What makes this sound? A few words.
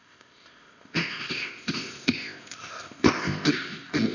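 cough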